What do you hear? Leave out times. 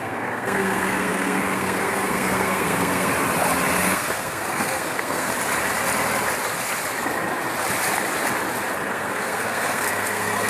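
Long-tail boat engine running under way, with a high whine in it that slowly rises in pitch several times. Wind noise on the microphone.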